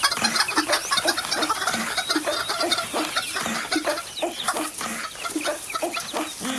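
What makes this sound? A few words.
chicken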